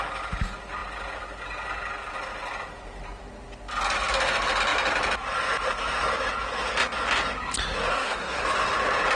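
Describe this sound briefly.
Feidwood scroll saw running, its reciprocating blade cutting the curved outline of a padauk guitar headstock faced with an ebony veneer.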